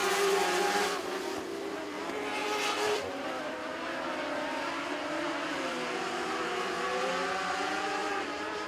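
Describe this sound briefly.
Several Mod Lite dirt-track race cars running together on an oval, their engines revving up and easing off in turn so the pitch keeps rising and falling.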